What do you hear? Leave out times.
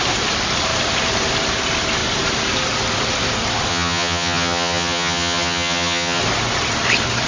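Steady hiss of rain falling and dripping. Over it, a few faint, long ringing tones from metal tube wind chimes stirred by the breeze.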